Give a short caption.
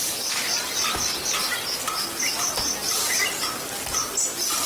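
Insects chirping in a steady, rapid, even pulse.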